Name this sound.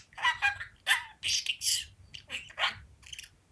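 budgerigar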